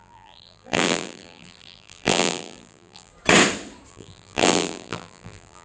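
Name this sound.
balloon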